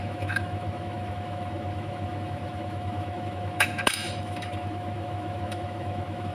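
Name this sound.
spoon on pan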